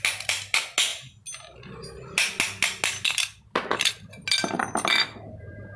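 Metal parts of a scooter's CVT clutch shoe assembly clinking and clattering as they are handled and set down on a concrete floor. It comes as quick runs of sharp clinks, two dense runs in the first half, then a few scattered ones.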